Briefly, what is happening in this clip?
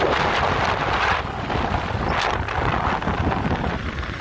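Wind buffeting the microphone in gusts over the low rumble of a moving vehicle on the road.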